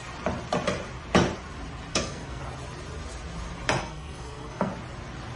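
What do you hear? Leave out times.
Wooden spatula knocking against the side of a pot while stirring: about ten separate sharp clacks at uneven intervals.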